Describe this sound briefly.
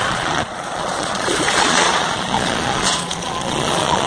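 Shallow sea water splashing and lapping at a pebble shore, with indistinct voices of people around.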